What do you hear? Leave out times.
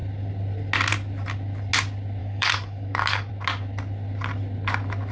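Wooden puzzle pieces clacking as they are picked up and set into the slots and pegs of a wooden board: sharp, irregular taps and clicks. A steady low hum runs underneath.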